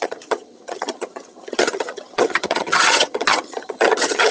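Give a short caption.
Small metal parts clinking and rattling: brass thermostatic expansion valves with copper tubing being handled and dropped onto a wooden workbench. There are many irregular clicks and jangles throughout.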